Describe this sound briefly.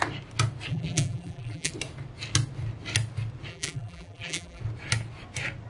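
Small magnetic balls clicking sharply as they snap onto one another, one at a time, in an irregular run of clicks.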